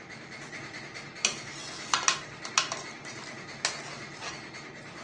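Metal ladle knocking and clinking against a metal pot while skimming foam off boiling chana dal: several light clinks, then one much louder knock near the end.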